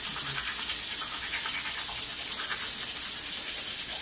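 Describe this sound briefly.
Bathroom sink tap running steadily into the basin while teeth are brushed.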